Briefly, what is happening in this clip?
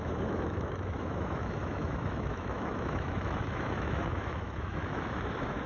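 Motorcycles running along a road at speed.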